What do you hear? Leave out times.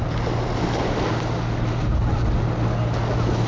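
Rigid-hulled inflatable boat's engine running with a steady low drone as it speeds past, with the rush of water from its hull and wake.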